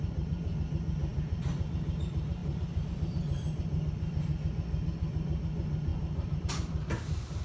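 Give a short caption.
Chikuho Electric Railway 3000-series nose-suspended-drive car running, heard from inside with the windows open: a steady low rumble of wheels and drive, with a few sharp clicks.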